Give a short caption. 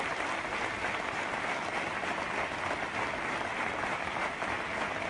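Large seated audience applauding steadily, a dense, even clatter of many hands clapping together.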